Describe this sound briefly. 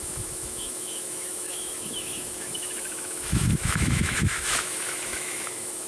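Steady drone of night insects, broken by several bouts of rustling noise.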